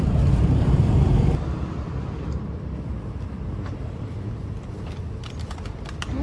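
A low rumble for about the first second and a half, then a clear plastic clamshell food container being handled as bread is pressed into it, with a quick run of sharp plastic clicks and crackles near the end.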